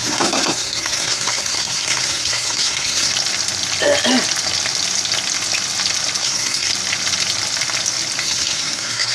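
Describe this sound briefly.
Potato sticks frying in hot oil in a frying pan.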